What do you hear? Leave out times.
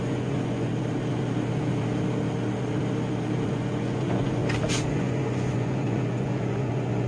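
A few clicks and knocks.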